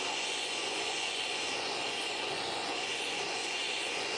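Oxy-fuel heating torch flame hissing steadily while it heats a steel steering arm red-hot for bending.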